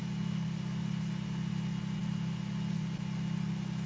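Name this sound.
hum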